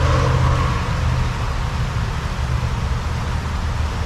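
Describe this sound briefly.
Steady outdoor noise: a hiss of light rain falling on open water over a constant low rumble.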